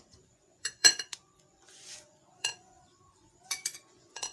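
Metal spoon clinking against glassware as oil is spooned from a glass jar into a glass mixing bowl of flour: a string of sharp clinks, the loudest about half a second in, with a short soft swish in between.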